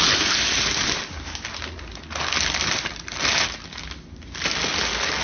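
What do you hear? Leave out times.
Plastic crinkling and rustling as a rolled diamond painting canvas is drawn out of its clear plastic bag and unrolled, its plastic protective film rustling. It comes in irregular handling rustles.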